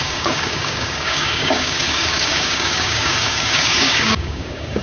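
Raw banana slices sizzling in hot oil in a nonstick frying pan while a spatula stirs in the chilli powder, with a few light clicks of the spatula against the pan. The steady sizzling hiss grows louder about a second in and cuts off suddenly a little after four seconds.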